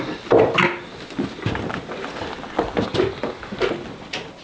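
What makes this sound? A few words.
knocking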